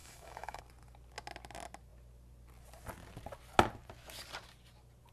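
Pages of a book being handled and turned: soft paper rustling, with one sharp tap about three and a half seconds in.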